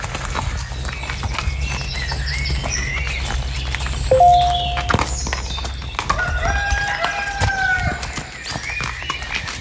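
Horse walking on a dirt and gravel track, its hooves clip-clopping irregularly, with birds singing. A rooster crows once, a long call that falls away at its end, about six and a half seconds in.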